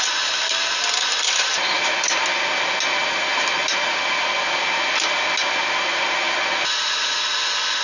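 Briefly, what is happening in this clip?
Wire-feed welder tacking a steel tube track bar mount onto a truck frame.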